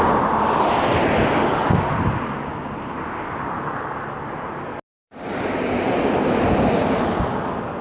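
Road traffic noise: a car passes close by, loudest in the first second or two, then a steady outdoor hiss and rumble. The sound cuts out briefly about five seconds in and resumes.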